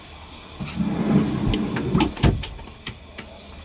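A wooden cabin drawer rolling shut on its metal ball-bearing slides, a rattling rumble lasting about a second and a half that ends in a knock as it closes.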